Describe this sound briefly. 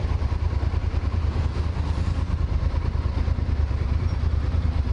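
Yamaha Super Ténéré 1200's parallel-twin engine running as the motorcycle rides through city traffic, with road and wind noise.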